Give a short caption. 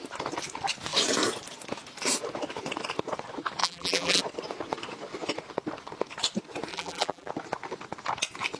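Close-miked wet chewing and lip smacking of a mouthful of braised sheep's head meat, with sticky sounds of sauce-coated fingers pulling the meat apart.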